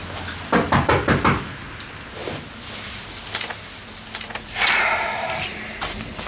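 A quick run of about five knocks on a door about a second in, then a longer door sound near five seconds in.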